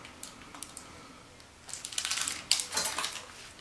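Light handling noises from cake-decorating tools on a countertop: a few faint ticks, then about two seconds in a quick cluster of small clicks, rustles and light clatter lasting about a second.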